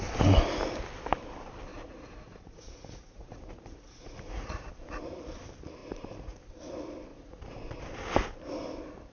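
Small hand trowel scraping and scooping sandy soil in soft, irregular strokes, with a louder scrape about half a second in and a sharper knock near the end.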